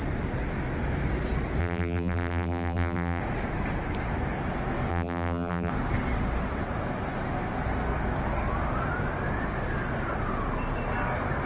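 Steady low rumble of city traffic and harbour activity, with a single siren wail that rises and falls about eight and a half seconds in.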